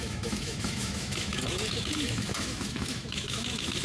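Airsoft guns firing in rapid bursts, a fast run of sharp clicks about a dozen a second, starting about one and a half seconds in and again near the end.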